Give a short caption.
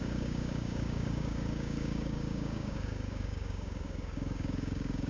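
KTM 500 EXC's single-cylinder four-stroke engine running under way, its note shifting with throttle and gear.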